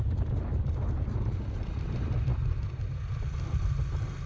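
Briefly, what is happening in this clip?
Honda TMX 155's single-cylinder four-stroke engine running steadily under way at road speed, under a heavy, steady low rumble.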